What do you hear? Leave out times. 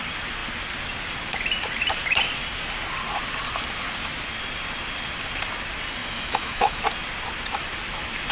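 Steady high drone of forest insects, with scattered short sharp knocks and taps as a large knife blade chips and prises at the husk and shell of a young coconut to cut it open.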